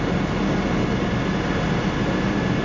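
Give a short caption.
Steady drone of a light aircraft's engine and propeller, heard from inside the cockpit.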